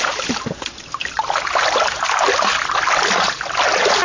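Pond water splashing and trickling as a cloth bundle and a pot holding live fish are dipped into the shallows: irregular small splashes, busiest in the middle. A voice begins briefly near the end.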